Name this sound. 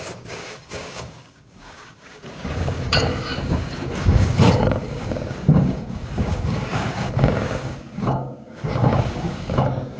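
wiping cloth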